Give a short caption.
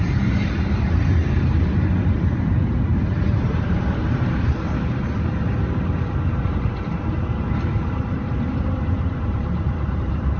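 Steady low rumble of vehicle engines.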